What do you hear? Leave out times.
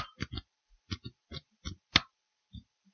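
A pin-tumbler lock cylinder with serrated security pins being single-pin picked with a hook pick and tension wrench: faint, irregular ticking of the pick against the pins.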